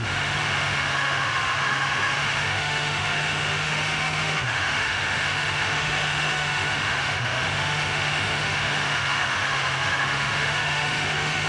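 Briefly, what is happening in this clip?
Micro sprint car's engine running hard at racing speed, heard close up from onboard the car. It is loud and steady, with its pitch rising and falling slightly as the car goes through the laps.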